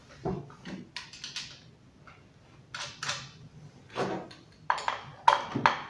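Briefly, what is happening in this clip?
Gloved hands handling a chainsaw on a wooden workbench.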